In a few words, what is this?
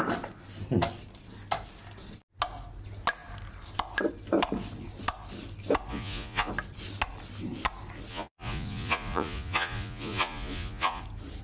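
grinding stone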